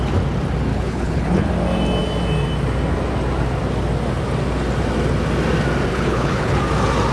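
Street traffic: motor scooters and a car driving past over a steady low rumble. The car's pass swells to the loudest point near the end.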